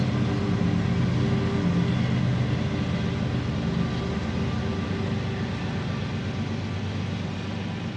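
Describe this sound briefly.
Freight train diesel locomotives approaching and passing over a steady engine rumble.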